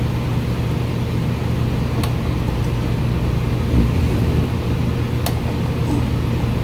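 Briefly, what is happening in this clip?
Occasional light clicks and knocks of a wooden dash gauge panel being handled and pushed into a car dashboard.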